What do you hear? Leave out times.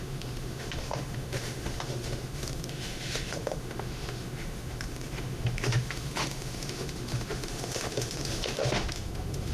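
Silicone mold being flexed and peeled away from a cured resin tray: irregular sticky crackling and clicking as the silicone lets go of the resin edges, over a steady low hum.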